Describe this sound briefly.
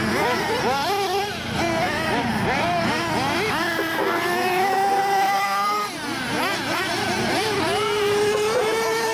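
Several small nitro two-stroke engines of 1/8-scale RC buggies running at high revs, their overlapping pitches rising and falling continually as the cars accelerate and brake around the track.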